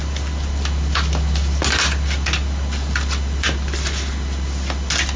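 A deck of shiny oracle cards being shuffled by hand: irregular light clicks of the cards against each other, the loudest cluster about two seconds in. A steady low hum lies underneath.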